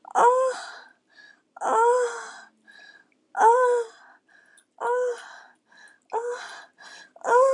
Sound effects > Human sounds and actions
Fast sex recorded by my wife. Had a lot of fun!